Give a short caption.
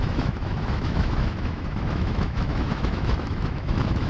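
Wind rushing and buffeting against the microphone held out of a moving passenger train's window, over the steady running rumble of the train. It stays loud and even throughout.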